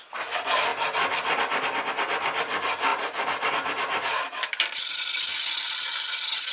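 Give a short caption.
Work on a plywood board.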